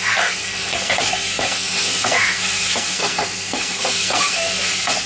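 Mushrooms frying in oil in a stainless steel kadai with a steady sizzle, while a flat spatula stirs them and scrapes against the pan in short, irregular strokes, mixing in the salt just added.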